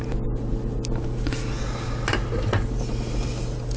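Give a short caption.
A few small, sharp clicks and taps from handling a surface-mount chip on a circuit board while lining it up.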